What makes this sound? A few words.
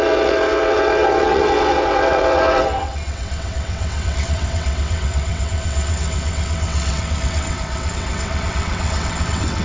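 freight train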